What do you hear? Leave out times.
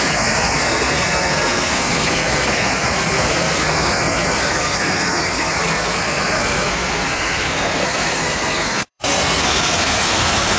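Floodwater rushing, a steady dense wash of water noise.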